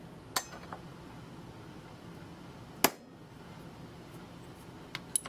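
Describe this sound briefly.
Steel transfer punch struck with a hammer through the brake rotor's mounting holes to mark an aluminium adapter.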